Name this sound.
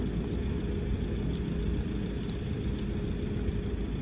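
motor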